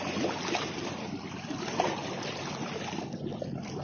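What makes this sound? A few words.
water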